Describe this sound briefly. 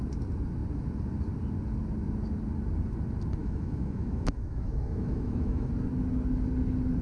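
Boeing 737 MAX's CFM LEAP-1B turbofan engines heard from inside the cabin as a steady low rumble while the jet taxis onto the runway.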